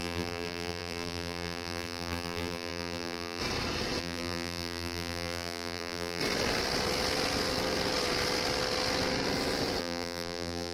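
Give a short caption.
Ford SVT Lightning's supercharged 5.4-litre V8 running under load on a chassis dyno during a pull.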